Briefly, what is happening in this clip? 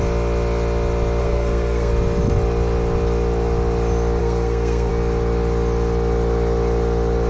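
McGraw 8-gallon 150 PSI air compressor running with a steady, unchanging hum.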